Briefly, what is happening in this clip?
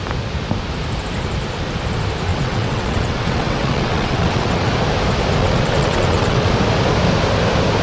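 Rushing mountain creek over rocks, a steady wash of water noise that grows louder as the trail nears the bank.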